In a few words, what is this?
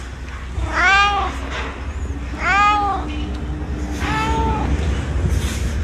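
cat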